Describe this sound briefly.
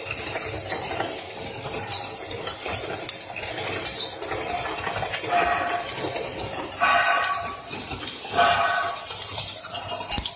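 Jujube paste machine running, with frequent sharp metallic clinks and rattling as the separated pits and skins drop into a stainless-steel bowl.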